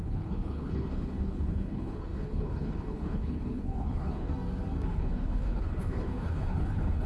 dortmund, phoenix halle, ausstellung hardware medienkunstverein
in grosser ehemaliger industriehalle, medienkunstausstellung, gang durch verschiedene exponate
soundmap nrw
social ambiences/ listen to the people - in & outdoor nearfield recordings